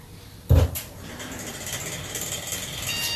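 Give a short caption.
A desktop PC is switched on with a sharp click, and its fans, including a newly fitted Enermax ETS-T40 CPU cooler fan, spin up to a steady, fairly quiet whir with a faint high whine.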